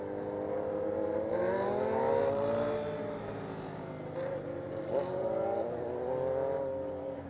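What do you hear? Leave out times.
Motorcycle engine under way, heard from the rider's seat: the revs climb and drop again and again as it accelerates and shifts gears.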